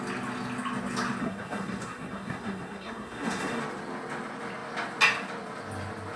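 Water running from a kitchen tap at the sink, with the clatter of utensils and dishes. One sharp clink about five seconds in is the loudest moment.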